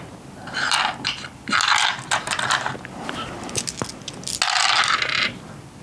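Plastic six-sided dice clicking as they are gathered up from a wooden dice tray, then rolled into the tray with a clattering rattle near the end.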